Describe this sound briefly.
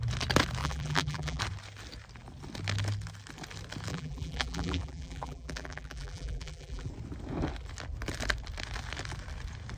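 Soft gym chalk blocks and chunks crushed and crumbled by hand into powder: dry crunching with irregular sharp cracks.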